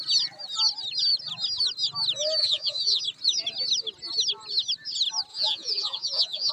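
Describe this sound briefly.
A crowd of young chicks peeping nonstop: many short, high, downward-sliding peeps overlapping without a break.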